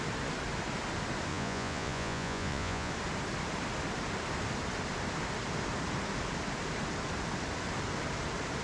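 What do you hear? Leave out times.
Creek water rushing steadily over riffles, an even unbroken rush.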